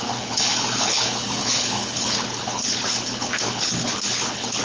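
Hand vegetable peeler shaving strips off a raw carrot onto a plastic cutting board: a run of short, crisp scraping strokes, about two a second.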